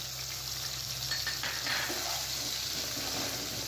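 Ground onion paste sizzling in hot oil in a frying pan, a steady hiss, with a few scrapes of a wooden spatula stirring it.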